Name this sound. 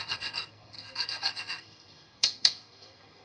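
metal file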